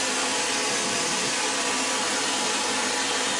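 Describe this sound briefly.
Vapor blasting nozzle spraying a slurry of glass beads and water onto a carburetor body.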